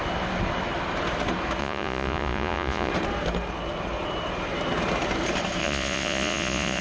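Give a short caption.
Wheels of a 7¼ inch gauge miniature railway train running along the track: a steady rumble and rattle of the wagons rolling on the rails.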